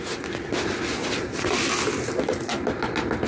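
Pay dirt tipped into a plastic gold pan: faint scattered clicks and a soft hiss of sliding grit, then a quick run of about ten sharp clicks a little before the end.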